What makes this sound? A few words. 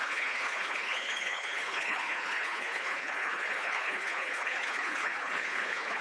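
crowd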